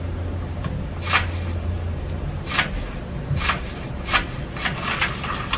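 Paper pages of a ring-binder planner being turned: four separate swishes, then a quicker run of rustling from about four and a half seconds in.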